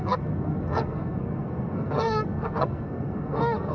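Canada geese honking: about six short honks, with one longer, drawn-out call a little past the middle, over a steady low rumble.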